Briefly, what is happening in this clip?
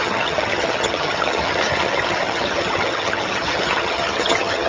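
Steady rush of water and wind around a small boat under way on a lake, with a few faint knocks.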